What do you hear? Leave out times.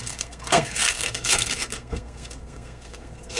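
Trading card packs being torn open and cards handled: three stretches of crinkling wrapper noise, with scattered sharp clicks and taps of cards in between.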